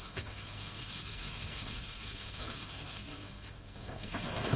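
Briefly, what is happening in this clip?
Hand scrubbing of a blackened stainless-steel pot.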